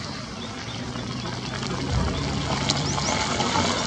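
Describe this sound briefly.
Scattered short, high bird chirps over the steady low hum of an idling vehicle engine.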